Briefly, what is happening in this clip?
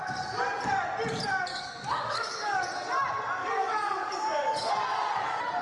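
A basketball being dribbled and bouncing on a gym court, with players' and coaches' voices calling out across the game, echoing in a large hall.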